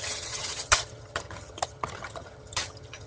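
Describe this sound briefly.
Groceries being handled in an open fridge's door shelves.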